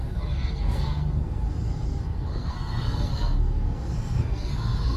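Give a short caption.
Steady low rumble of engine and road noise inside a car's cabin as it creeps along in heavy traffic.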